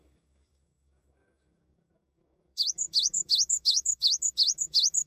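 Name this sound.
tit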